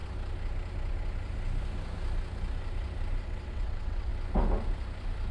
an strassenabaustelle mittags, bauarbeiten, stimmen, verkehr und das heranfahren eines lkw's
soundmap nrw - social ambiences - sound in public spaces - in & outdoor nearfield recordings
mainzerstrasse-ubierring, 2 September, 17:31